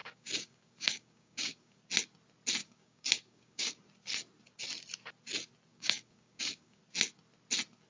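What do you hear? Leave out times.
Hand-held manual pencil sharpener shaving a coloured pencil.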